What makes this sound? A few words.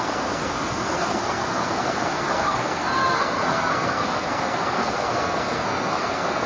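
stream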